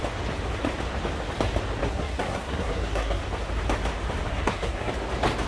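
Passenger train running, heard from inside the carriage: a steady low rumble with scattered irregular clicks and knocks.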